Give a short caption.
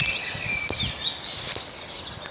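Songbirds chirping and singing, many short rising and falling calls throughout, with a few sharp clicks scattered in between.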